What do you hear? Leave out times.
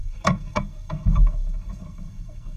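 Sounds aboard a small fishing boat: a steady low rumble.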